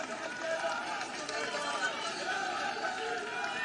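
A large crowd of many overlapping voices, calling out and talking at once, heard at a distance and well below the level of the speaker's amplified voice.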